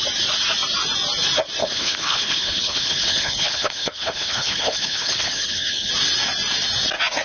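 Open wood fire burning under roasting meat: a steady hiss with scattered crackles and pops, easing off near the end.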